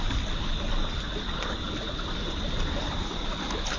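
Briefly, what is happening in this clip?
Shallow creek trickling over rocks.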